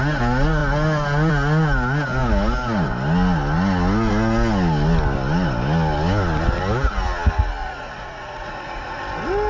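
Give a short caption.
Enduro dirt bike engine revving hard and unevenly under load on a steep hill climb, its pitch rising and falling with the throttle.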